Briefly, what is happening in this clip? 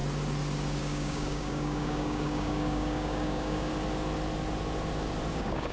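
Bass boat's outboard motor running under way.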